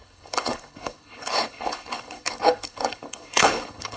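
Packaging of a monkey noodle stretchy fidget toy crinkling and tearing as it is opened, in scattered short crackles, with one louder sharp crackle a little before the end.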